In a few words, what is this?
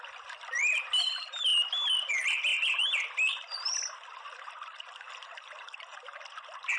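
thrush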